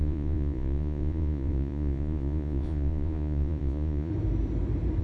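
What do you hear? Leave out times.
Steady rumble of an airliner's engines and rushing air heard inside the passenger cabin during the descent to land, even throughout with a few faint steady tones above the deep noise.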